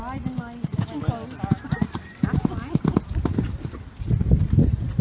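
Horse's hoofbeats thudding on sand arena footing as it canters past, growing louder about two-thirds of the way in.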